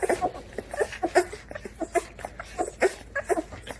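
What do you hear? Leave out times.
A litter of two-week-old Labrador Retriever puppies nursing.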